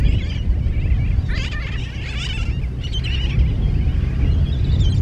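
Seabirds calling in many short, overlapping calls over a steady low rumble. The rumble cuts off abruptly just before the end.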